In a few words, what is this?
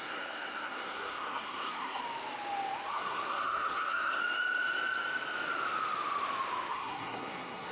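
siren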